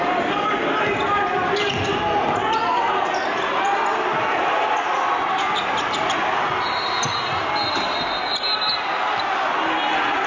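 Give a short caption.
Live game sound in a high school gym: a basketball bouncing on the hardwood court amid steady crowd chatter, with scattered short thuds of play.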